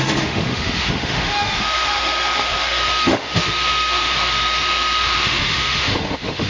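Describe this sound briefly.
Triumph 900 band sawmill running steadily with a constant high whine, not yet cutting, with a few knocks as the log is handled onto the rail bed.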